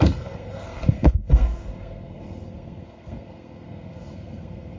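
A few dull thumps and knocks close to the microphone in the first two seconds, the loudest pair about one and a half seconds in, then a low steady hum.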